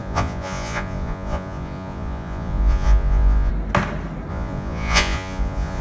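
Plastic card pried along the case seam of an Acer Aspire E5-573G laptop, giving a few light clicks and then two sharp snaps, about three and a half and five seconds in, as the case's plastic retaining clips pop loose.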